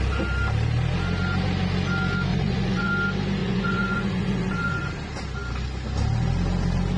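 Case 580 backhoe loader's diesel engine running under load, its reversing alarm beeping seven times at a steady pace. The engine revs up about half a second in and again about two-thirds of the way through.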